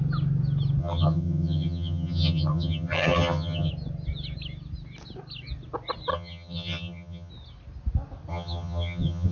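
Chickens clucking while chicks peep in many short, high chirps, with one brief loud flurry about three seconds in. A steady low hum underneath fades out about halfway through.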